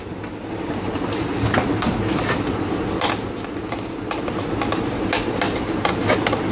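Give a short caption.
Scattered light metallic clicks and taps as a T-handle Allen key turns the screws holding an antenna bracket to a metal housing, over a faint steady hum.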